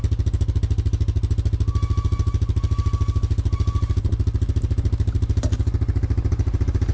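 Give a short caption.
Four-wheeler (ATV) engine idling steadily with a low, even hum.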